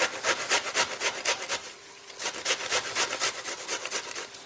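Zucchini being grated on a metal box grater: quick rasping strokes, about five a second, with a short pause about two seconds in before the grating resumes.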